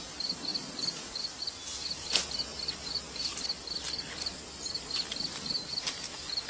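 Crickets chirping in a fast, steady high rhythm, with a few soft paper crinkles as an envelope is opened: one about two seconds in and a couple more near the end.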